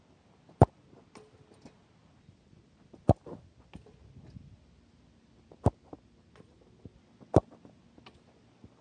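A football being kicked hard: four loud, sharp strikes a few seconds apart, with fainter knocks between them.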